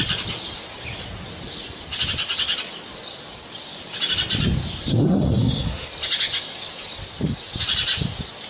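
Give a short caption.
Animal calls.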